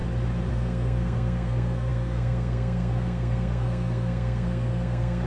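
Steady low machine hum of the room's background, with no distinct event.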